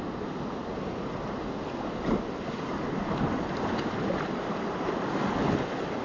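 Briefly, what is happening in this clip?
Whitewater rapids rushing steadily around an inflatable kayak, with a few paddle splashes.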